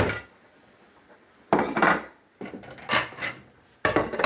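Metal baking pan knocked and scraped over a platter as baked biscuits are turned out of it: a few separate knocks and rasping scrapes, the strongest about two seconds in.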